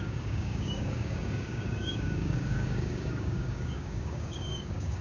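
Street traffic: vehicle engines running close by as a steady low rumble.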